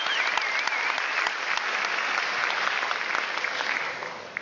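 Large audience applauding, with one person whistling a high, wavering note during the first second; the applause dies away near the end.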